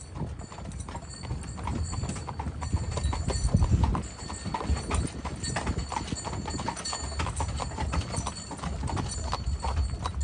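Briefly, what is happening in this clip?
A carriage horse's hooves clip-clopping at a steady walk, over a steady low rumble from the moving carriage.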